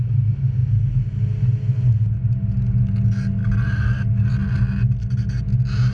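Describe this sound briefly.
Cat 330 hydraulic excavator's diesel engine running steadily as the machine swings and digs.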